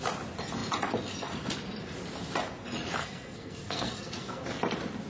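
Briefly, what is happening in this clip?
Sharp, irregularly spaced clicks of chess pieces being set down on the board and chess clock buttons being pressed during fast blitz play, about seven in all, over steady room noise.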